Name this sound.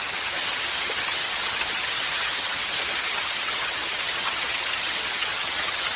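rain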